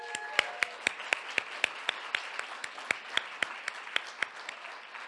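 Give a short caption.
An audience applauding.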